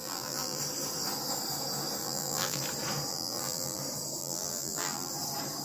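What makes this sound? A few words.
paint spreading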